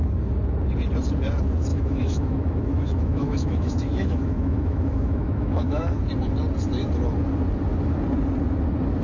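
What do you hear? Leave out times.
Steady low rumble of road and engine noise inside a Chery Tiggo 8's cabin at highway speed on a smooth road, with scattered light ticks. The recording was made to show the vibration that sets in from about 80 km/h, a common complaint among Tiggo 8 owners.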